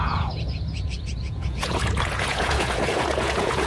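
Water splashing and sloshing as a hand scrubs a mud-covered plastic toy tank in foamy water, starting about one and a half seconds in. Birds chirp faintly before it.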